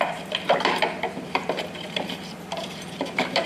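A spoon stirring soil into water in a jar, clinking and scraping against the sides in quick, irregular taps, with the loudest tap about half a second in. A low steady hum sits underneath.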